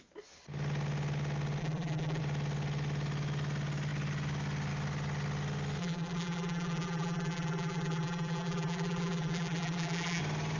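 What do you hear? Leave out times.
A few light clicks and taps.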